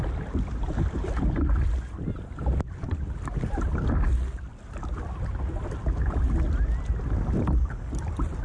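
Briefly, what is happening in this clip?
Surf water splashing and sloshing against the hull of a sit-on-top kayak as it pitches over waves, with heavy wind rumble on the microphone.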